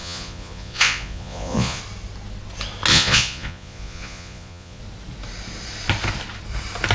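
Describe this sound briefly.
Irregular light clicks and knocks of handling things at a kitchen hob, prawns going into a pan and a plastic tub being handled, about ten in all, over a low steady hum.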